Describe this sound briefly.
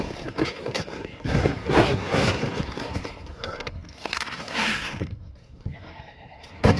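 A scoop digging into a sack of feed pellets.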